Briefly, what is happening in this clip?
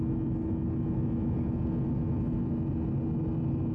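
Airliner cabin noise in flight: the wing-mounted jet engine's steady drone with a constant hum, heard from a window seat beside the engine.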